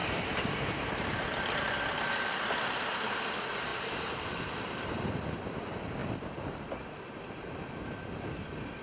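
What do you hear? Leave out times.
KiHa 40 diesel railcar running on the line: its diesel engine and the rumble of its wheels on the rails.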